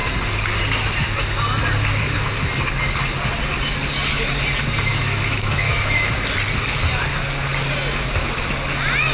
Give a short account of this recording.
Spätsommeraktivitäten auf dem Neckar in Tübingen: Stocherkähne, Tretboote, Stehpaddler, Ruderboote. Kleine (aber laute) Leichtflugzeuge. Late summer activities on the Neckar river in Tübingen: Punting boats, pedal boats, paddlers, rowing boats. Small (but loud) light aircraft.